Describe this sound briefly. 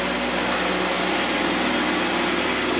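A steady mechanical hum with several low tones held constant throughout.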